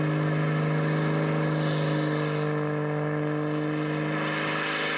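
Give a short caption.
Cummins diesel engine in a Dodge Ram pickup held at high revs during a burnout, a steady high drone with the rear tyres spinning.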